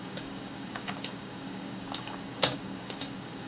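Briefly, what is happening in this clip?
Computer mouse clicks and keystrokes: about a dozen short, irregular clicks over a faint steady hum.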